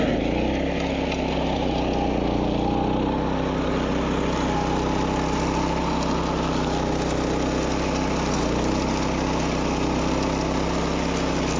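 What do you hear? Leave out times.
Small engine of a walk-behind wing mower running steadily while mowing, its note dipping slightly a couple of times as the load changes.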